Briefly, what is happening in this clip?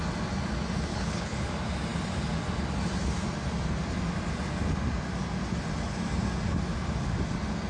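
Steady low roar of the gas burners and blowers of a glassblowing studio, with a hand-held gas torch playing its flame on a black glass cane.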